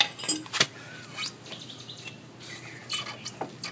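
Scattered sharp metallic clinks and knocks of a steel pry bar working against the suspension as the lower control arm's front bushing is pried forward out of its mount.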